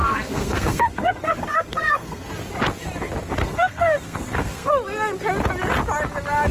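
Wind buffeting the microphone on a fast-moving motorboat, with the engine and rushing water underneath. A voice rises and falls over it, heard in snatches.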